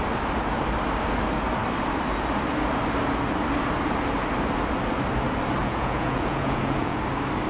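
Distant Boeing 757 jet engines running steadily as the airliner rolls along the runway, a constant broad noise with a faint low hum underneath.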